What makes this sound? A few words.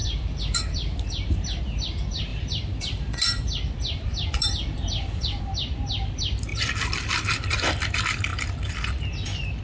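milk frother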